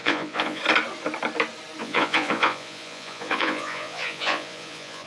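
Wooden boards being handled and set down on a workbench: an irregular string of sharp knocks and clatters, with a few louder hits about a second in and again after about two and a half seconds.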